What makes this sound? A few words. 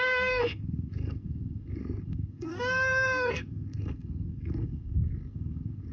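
cat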